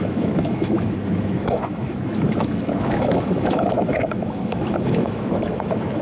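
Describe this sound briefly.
Fishing boat running on open water: steady motor and water noise.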